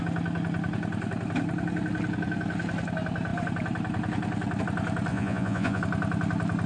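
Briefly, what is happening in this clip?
Two-wheel hand tractor's single-cylinder diesel engine running steadily as it plows a flooded rice paddy.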